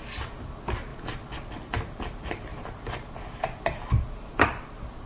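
A plastic vegetable-oil bottle being handled and its cap twisted off: a run of faint clicks and ticks, with a sharper click and a low thump a little after four seconds in.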